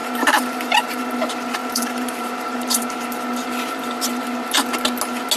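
Close-up eating sounds: about half a dozen short, wet mouth clicks and smacks from chewing, scattered irregularly over a faint steady hum.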